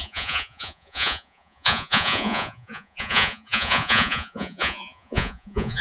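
Plates, cutlery and the dishwasher's racks clattering and clicking irregularly as the dishwasher is loaded and its racks handled. A few duller knocks near the end.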